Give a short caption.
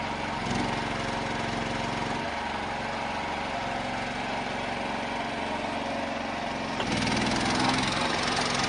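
Small engine of an MS-TL116 mini loader running steadily.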